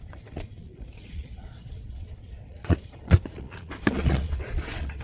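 Foam squishy toys being handled and shifted about in a cardboard display box: scattered knocks and rustles, the sharpest about three seconds in, with a short cluster about a second later.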